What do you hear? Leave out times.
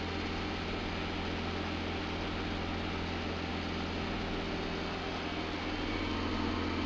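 Hyundai Sonata's 2.7-litre V6 idling steadily with a low hum, the A/C switched on while the system is charged with refrigerant from a can.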